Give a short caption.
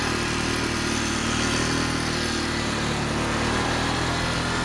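Polaris Sportsman 500 ATV's single-cylinder four-stroke engine running under way while riding, its pitch rising and falling with the throttle.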